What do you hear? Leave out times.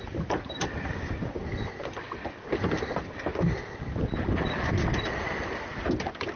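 Sea water lapping against a small boat's hull, with wind buffeting the microphone in uneven gusts and a few small handling clicks.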